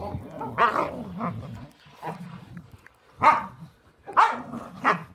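Dogs barking and growling in rough play. Short barks come throughout, with the three loudest about a second apart in the second half.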